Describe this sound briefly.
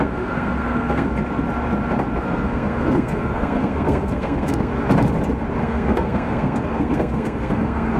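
Running noise of a JR 205 series 600 subseries electric motor car (MoHa 204-602) at speed, with the steady whine of its traction motors, which have externally mounted cooling fans, and gears over a heavy rumble from the wheels. The whine's pitch drifts slowly lower, and there are occasional sharp clicks from the wheels on the rails.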